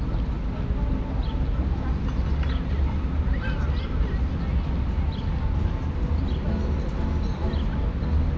Kassel Friedrichsplatz
sitting on the stairs of the Friederichsplatz in the sun. ZoomH4 + OKM binaural mics